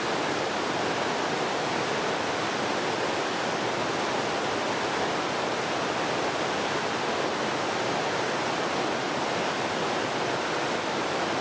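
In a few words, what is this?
river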